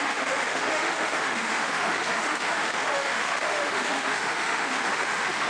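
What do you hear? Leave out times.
Long, steady applause from a large standing crowd, with voices mixed in among the clapping.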